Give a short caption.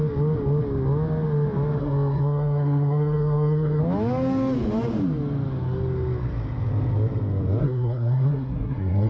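Snowmobile engine running under throttle, its pitch wavering constantly as the throttle is worked.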